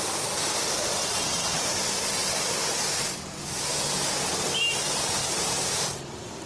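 Electric high-pressure washer spraying a jet of water to rinse foam off a motorbike: a steady spray hiss that breaks off briefly about three seconds in, resumes, and falls away near the end.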